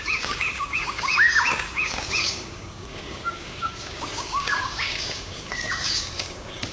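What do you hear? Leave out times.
Forest birds calling.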